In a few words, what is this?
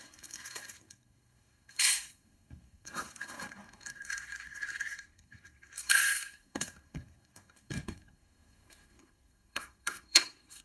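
spoon and bowls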